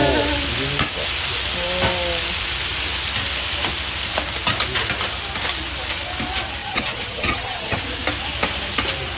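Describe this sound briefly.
Yakisoba noodles, cabbage and egg sizzling on a hot iron teppan griddle, with the sharp clack and scrape of metal spatulas chopping and turning them. The taps come in irregular clusters over a steady sizzle.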